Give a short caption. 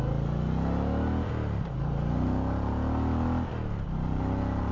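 Indian Pursuit's 1769cc liquid-cooled Power Plus V-twin accelerating hard in regular ride mode.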